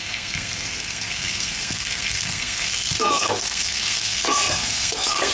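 Boiled amla (Indian gooseberry) pieces and ground spices frying in mustard oil in a metal karahi, with a steady sizzle that grows louder. In the second half a metal spatula stirs and scrapes against the pan four times, each scrape briefly ringing.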